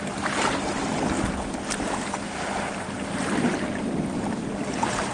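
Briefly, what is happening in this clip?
Shallow lagoon water washing and lapping at a sandy shore, swelling louder a few times, with wind on the microphone and a steady low hum underneath.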